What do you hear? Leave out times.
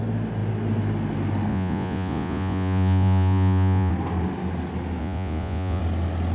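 Two farm tractors' diesel engines passing by one after the other.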